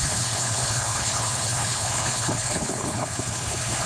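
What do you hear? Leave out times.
1999 Chevrolet Silverado 1500's Vortec engine idling steadily, heard up close at the open engine bay, with the hiss of the fan and belts growing louder as the camera nears the engine.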